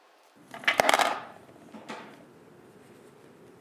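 A small plastic toy item drops through the slot of a toy recycling bin and clatters into the plastic bin about a second in, followed by a fainter knock a second later.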